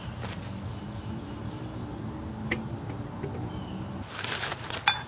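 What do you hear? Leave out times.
Small potatoes dropped by hand into a steel camp mug of water.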